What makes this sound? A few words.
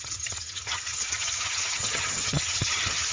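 frying food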